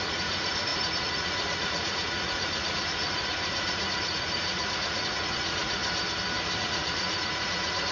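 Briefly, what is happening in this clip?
A few knocks and clicks from handling the metal lathe.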